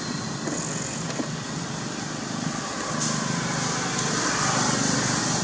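Steady rumble of passing road traffic, growing louder about three seconds in, with a steady high hiss above it.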